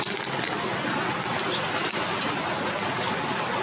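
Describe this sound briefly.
Macaques moving about on a leaf-littered forest floor and a sapling: scattered sharp clicks and rustles over a steady outdoor background.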